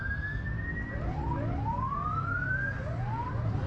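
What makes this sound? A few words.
siren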